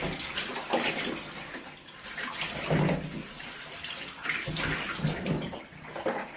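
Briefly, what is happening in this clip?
Bath tap running and water splashing in a bathtub as plastic vacuum cleaner parts are rinsed and scrubbed, with repeated knocks of hard plastic parts against each other and the tub.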